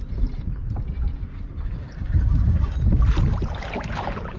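Water splashing and sloshing as a large red drum thrashes at the surface beside the boat hull, growing louder from about two seconds in, over a steady rumble of wind on the microphone.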